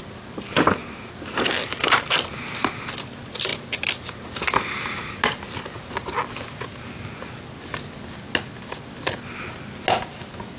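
Plastic DVD cases being handled and set down on carpet: irregular clicks, taps and rustling, with one sharp click near the end the loudest.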